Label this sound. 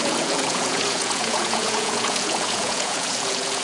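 fountain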